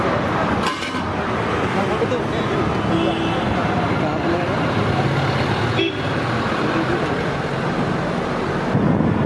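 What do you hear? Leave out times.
Busy street ambience: road traffic and passing vehicles with a horn toot, under the chatter of people's voices.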